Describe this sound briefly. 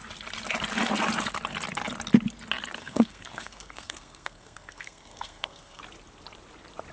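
Live catfish squirming in a plastic bucket with a little water.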